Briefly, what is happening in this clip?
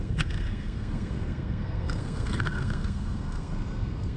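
Wind rushing over a GoPro's microphone on a moving bicycle: a steady low rumble, with a few sharp clicks scattered through it.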